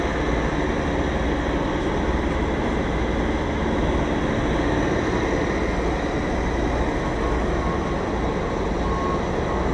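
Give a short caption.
Semi truck's diesel engine running steadily at low revs as the tractor-trailer creeps backward at walking pace.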